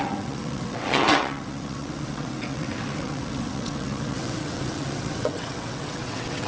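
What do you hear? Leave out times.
Kitchen work: dishes and utensils clattering and knocking over a steady machine hum.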